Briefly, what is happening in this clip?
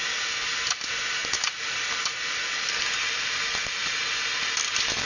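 Scattered small clicks and rustles of wires being handled and a wire stripper being worked, over a steady hiss with a faint steady tone.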